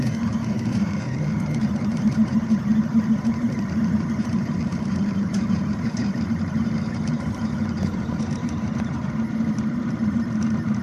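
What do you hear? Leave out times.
Cherry Pi IIIS delta 3D printer running a print, its stepper motors humming and whining in tones that shift as the arms move the print head.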